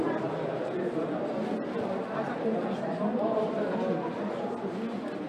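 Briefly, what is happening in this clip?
Many voices talking and calling over one another in a large, echoing hall: cornermen and crowd at a cage fight.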